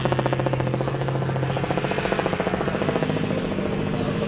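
Trophy truck engine running hard as the truck pulls away from the start. Its steady tone drops in pitch a couple of seconds in, under a rapid, even pulsing.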